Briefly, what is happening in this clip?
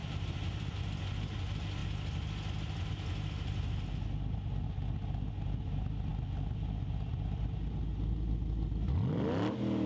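GM LS V8 with a VCM9 camshaft idling through its exhaust, with a noticeable lope that is not rough.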